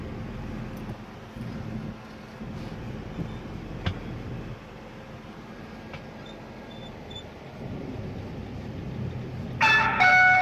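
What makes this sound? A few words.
car horn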